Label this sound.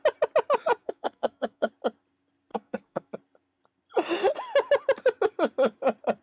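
laughter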